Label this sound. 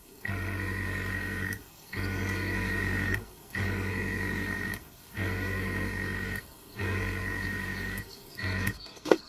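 hair dryer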